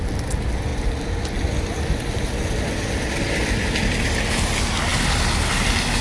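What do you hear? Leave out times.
A vehicle passing on a snowy, slushy street.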